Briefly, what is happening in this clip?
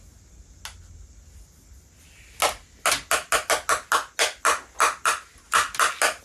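Runs of quick, sharp ringing clicks that start and stop several times.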